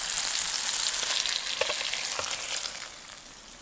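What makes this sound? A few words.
frying fish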